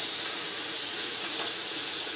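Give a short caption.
Marinated prawns sizzling and bubbling in hot oil in a frying pan.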